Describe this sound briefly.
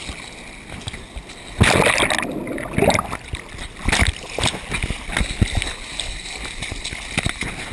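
Muffled water sloshing and splashing around a GoPro in its waterproof housing as it tumbles in shorebreak waves. Sharp knocks sound on the case.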